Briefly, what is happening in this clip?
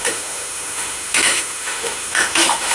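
A metal ladle clinking against a steel cooking pot while hot water is spooned over a whole cauliflower.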